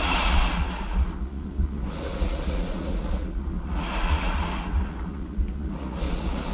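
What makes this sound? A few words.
breathing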